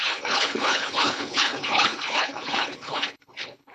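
A wooden spatula stirs thick, freshly ground saag in a steel kadai over hot masala, making wet scraping strokes about three times a second. The stirring stops a little after three seconds in, leaving a few short, faint sounds from the pan.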